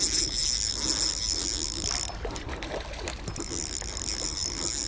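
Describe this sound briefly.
Spinning reel being cranked.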